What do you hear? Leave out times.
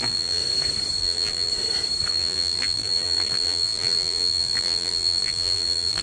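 Forest insects keeping up a steady, high-pitched drone, one unbroken tone, with faint short clicks scattered through it.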